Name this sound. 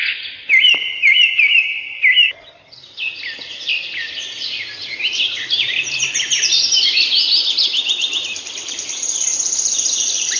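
bird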